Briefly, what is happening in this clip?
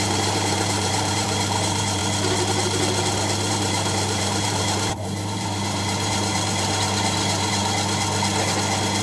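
Watchmaker's lathe running steadily while a hand graver turns away the centre of a new fusee ratchet wheel.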